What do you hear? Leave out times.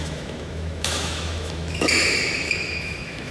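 Badminton rally.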